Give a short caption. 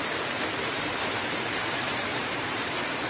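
Muddy floodwater rushing down a street as a fast torrent.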